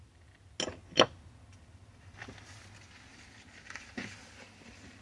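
Two sharp knocks of small metal engine parts set down on a plywood workbench, close together about a second in, followed by a few fainter clicks and knocks from handling the parts.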